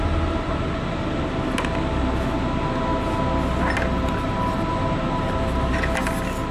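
A steady hum of several held tones, with a few faint clicks about two seconds apart.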